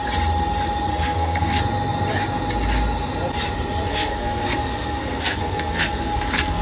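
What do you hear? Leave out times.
A flat metal scraper scraping and tapping against a large iron kadhai of reducing milk, with many short scrapes and clicks, as the cream layers are pushed up the pan's sides for lachha rabri.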